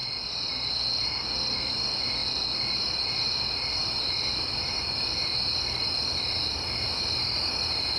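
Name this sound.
cricket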